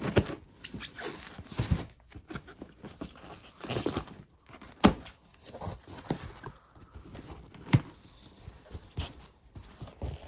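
A cardboard parcel being opened by hand: irregular rustling and tearing of packaging, broken by knocks and sharp clicks, the loudest about four and a half and seven and a half seconds in.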